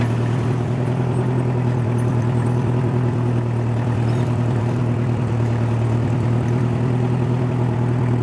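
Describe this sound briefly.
Tractor engine idling steadily.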